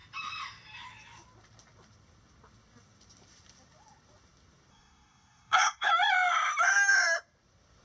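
A short chicken call right at the start, then about six seconds in a rooster crows once, a loud call of under two seconds.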